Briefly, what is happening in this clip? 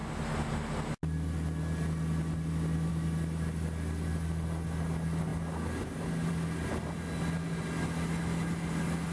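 Renfe Class 599 diesel multiple unit's engines running with a steady low drone as the train moves slowly along the platform.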